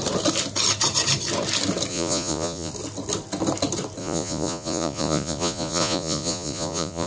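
Wire whisk beating thick cake batter in a mixing bowl: a fast, steady run of faint scraping ticks.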